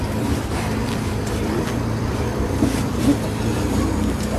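Sisu off-road truck's diesel engine running steadily, heard from inside the cab.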